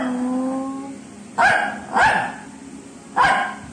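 A small Shih Tzu barking sharply four times: once at the start, twice in quick succession in the middle, and once near the end. These are demand barks, begging for bread.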